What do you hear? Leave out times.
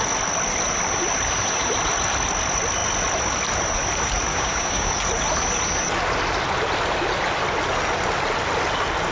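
Steady rush of river water flowing over granite ledges and small rapids.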